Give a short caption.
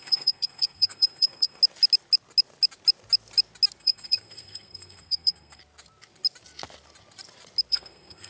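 XP pinpointer beeping at a high pitch as it is probed around the hole wall.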